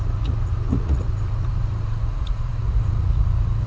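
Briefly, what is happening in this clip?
Steady low rumble inside a car's cabin while it sits at idle.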